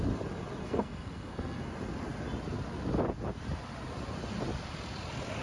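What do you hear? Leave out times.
Wind rushing over the microphone with road and traffic noise while riding along a city street.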